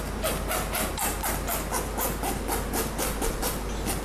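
A nearly empty plastic squeeze bottle of white acrylic pouring paint squeezed in quick repeated pumps, about four a second, as the last of the paint is forced out.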